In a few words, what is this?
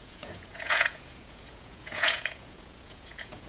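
toy figures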